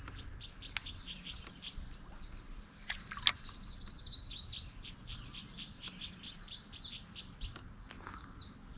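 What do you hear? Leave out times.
Songbirds singing: repeated short phrases of quick, high, descending chirps, with a few sharp clicks in between.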